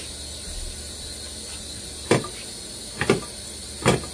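Three sharp knocks about a second apart, starting about halfway in: a nonstick frying pan being shifted and tilted on a smooth-top electric stove to swirl the oil, over a faint steady hiss.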